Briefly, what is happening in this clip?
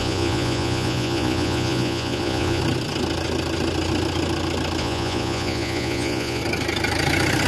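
Mahindra Yuvo tractor's diesel engine running steadily.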